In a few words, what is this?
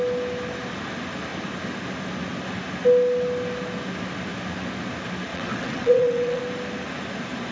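cabin chime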